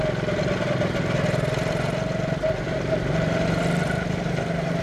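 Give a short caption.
Quarter midget race car's small single-cylinder engine running hard at racing speed, heard from the driver's seat.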